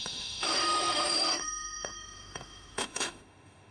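An old-style desk telephone's bell rings once for about a second, starting just under a second in, and its ring dies away. About three seconds in, two sharp clicks follow as the receiver is lifted.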